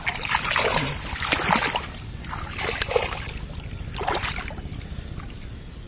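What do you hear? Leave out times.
Hands splashing and sloshing in shallow muddy water while groping for fish: irregular splashes, some louder than others.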